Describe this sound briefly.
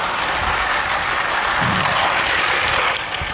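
Battery-powered remote-control toy bullet train running on a plastic track, its motor and gears whirring.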